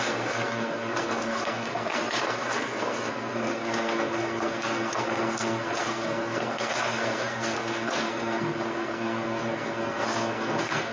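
Squeegee and hands rubbing a vinyl door wrap onto a car's door panel, making short irregular scraping and crinkling strokes as the backing peels away. A steady hum runs underneath.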